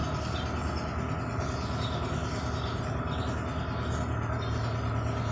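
A steady low hum with an even background hiss.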